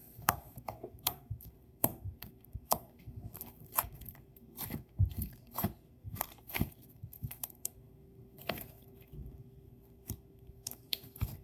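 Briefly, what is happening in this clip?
Pink slime pressed and kneaded by hand on a hard countertop, giving many sharp, irregular clicks and pops.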